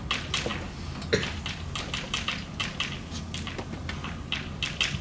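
Chalk writing on a blackboard: a quick, irregular run of taps and short scratches as letters are written, over a low steady hum.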